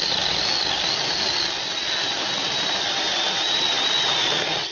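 F.Easy.D cordless electric pruning chainsaw cutting into a standing tree trunk: a steady high motor whine over the rasp of the chain through the wood, cutting off just before the end.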